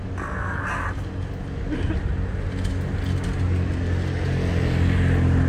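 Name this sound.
vehicle engine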